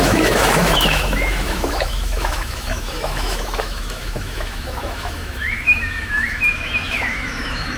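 Outdoor ambience on the water: a brief splash of water at the start, then a small bird chirping a few short, bending notes about a second in and again several times around six to seven seconds in, over a steady low rumble.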